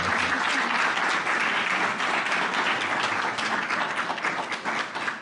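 Audience applauding: many people clapping, loudest at first and gradually dying down near the end.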